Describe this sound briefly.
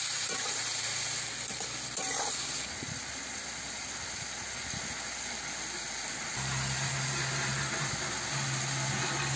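Steel spatula scraping and knocking against an iron kadai as onions and tomatoes are stirred.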